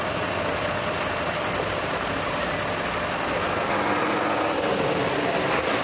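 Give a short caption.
Fire engine's motor running steadily, with a loud, even rushing noise over it.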